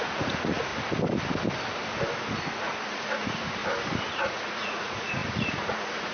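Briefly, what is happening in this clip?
Water dripping and splashing as something soaked is dipped in a bucket and wrung out by hand.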